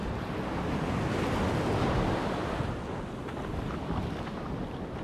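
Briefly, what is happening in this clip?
Ocean surf breaking.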